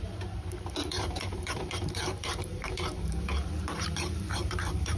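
Steel spoon stirring cashews frying in ghee in a small kadai: repeated scrapes and clicks of the spoon against the pan, starting about a second in, over the sizzle of the frying.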